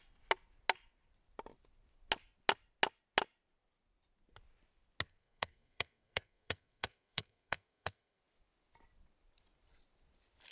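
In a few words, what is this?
wood chopping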